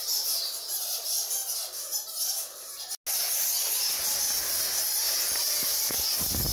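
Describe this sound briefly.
A colony of bats squeaking: a dense, high-pitched chatter of many overlapping squeaks that runs on throughout.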